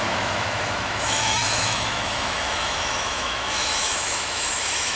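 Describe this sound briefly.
Class 67 diesel locomotive, a two-stroke V12, hauling Mk3 coaches past and drawing away, its running sound fading.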